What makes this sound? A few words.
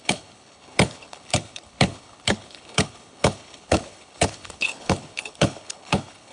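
wood chopping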